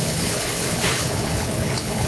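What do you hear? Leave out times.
Chicken sizzling as it is stir-fried in an aluminium wok, with a steel ladle stirring it and now and then scraping or knocking against the pan.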